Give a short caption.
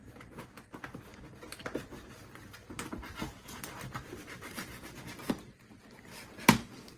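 Packing tape on a cardboard box being cut and scraped with a small blade.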